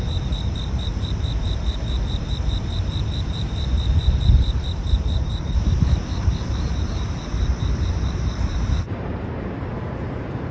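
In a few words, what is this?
insects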